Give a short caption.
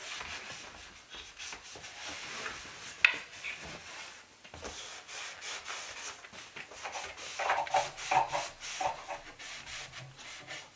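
A cloth rubbing and wiping along the wooden frame of a kotatsu table, in irregular strokes, with a few sharp knocks against the wood.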